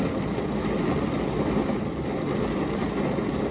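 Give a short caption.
Rain falling on a car's windshield, heard from inside the car as a low, uneven rush.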